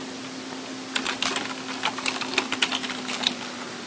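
Typing on a computer keyboard: a quick run of about a dozen keystrokes between about one and three and a half seconds in, over a faint steady hum.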